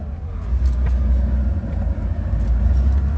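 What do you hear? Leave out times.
The Isuzu 7.8-litre inline-six diesel of a GMC T7500 truck starts up and settles into a steady idle, heard from inside the cab.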